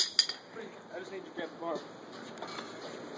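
Two sharp metallic clinks less than a second apart, the first one ringing: steel suspension parts knocking together as a steering knuckle comes off a car.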